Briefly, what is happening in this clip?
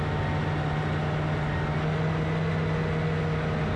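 1979 Scorpion Whip snowmobile's Cuyuna 440 two-stroke engine running steadily under way along the trail.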